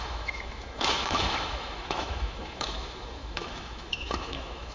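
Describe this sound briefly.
Badminton rally.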